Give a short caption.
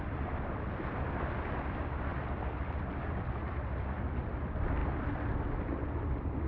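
Steady rush of wind buffeting the microphone, with water and motor noise, aboard a moving boat.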